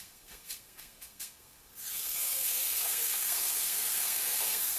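Tap water running into a saucepan, a steady hiss that starts about two seconds in, after a few faint knocks.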